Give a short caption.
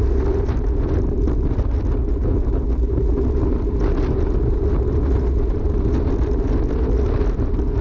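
Steady rush of wind on the microphone of a handlebar-mounted camera on a road bike riding at about 40 km/h, mixed with the bike's tyres rolling on asphalt.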